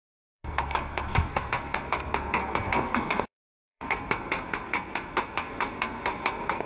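Quick, regular clacks of a pogo stick bouncing on pavement, about four a second, broken by short gaps of dead silence.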